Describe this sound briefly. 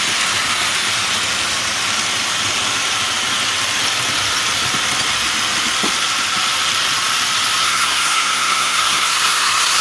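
HO-scale Märklin V188 diesel model locomotive running with its long train of cars, making a steady rolling rush of wheels on model track with motor hum.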